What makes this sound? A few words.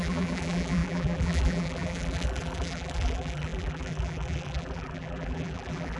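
truck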